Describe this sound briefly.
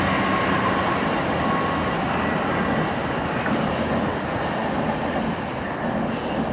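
TransPennine Express Class 802 train pulling away and fading.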